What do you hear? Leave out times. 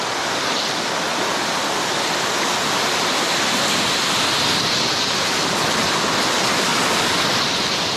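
Steady rushing and splashing of river water close to the microphone.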